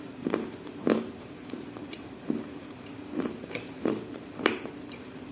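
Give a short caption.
Close-miked chewing of a mouthful of sawn chalk mixed in clay paste.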